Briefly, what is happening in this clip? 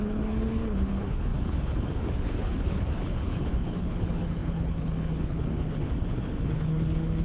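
Yamaha MT-09 SP's three-cylinder engine with an Akrapovič exhaust, heard while riding under heavy wind rush on the microphone.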